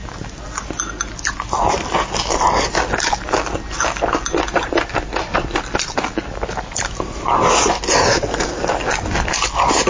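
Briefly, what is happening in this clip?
Close-miked eating sounds of someone chewing sticky rice.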